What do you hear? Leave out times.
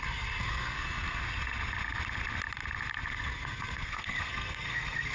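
Steady rush of wind on the microphone of a moving Honda VTR1000 motorcycle, with the bike's V-twin engine running underneath as it cruises.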